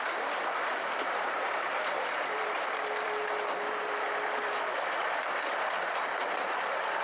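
Carriage of a 15-inch gauge miniature railway running along the track, a steady rumble and rattle with frequent small clicks and knocks from the wheels. A thin steady tone sounds for about two seconds midway.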